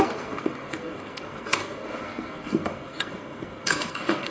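Metal spoon stirring chunks of sweet pumpkin in spice paste in an aluminium pot, with irregular knocks and scrapes of the spoon against the pot.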